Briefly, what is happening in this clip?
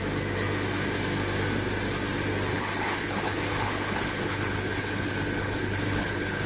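Duran Omega Intro 110 folder-gluer running at production speed, about 13,000 cartons an hour, with carton blanks travelling along its transport belts. The noise is a steady, unbroken mechanical hum with a few constant high tones over it.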